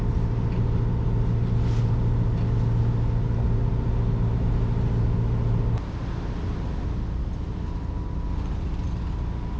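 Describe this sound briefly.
Sailboat's inboard diesel engine running steadily under way, a constant low drone.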